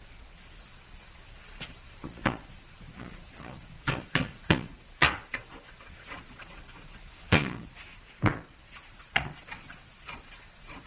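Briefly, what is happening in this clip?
Irregular sharp wooden knocks and clacks of a pool cue against a billiard table, about a dozen.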